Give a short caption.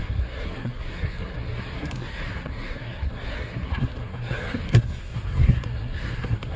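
Mountain bike rolling over a rough off-road trail: a steady low rumble from the tyres and bike, broken by a few sharp knocks and rattles over bumps.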